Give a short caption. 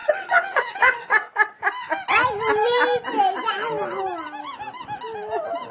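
Boxer dog howling along to a squeaky toy being squeezed over and over. The howl comes in long notes that slide up and down in pitch.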